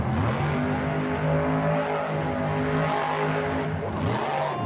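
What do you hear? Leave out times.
Monster truck engine revving, its pitch sweeping up and down.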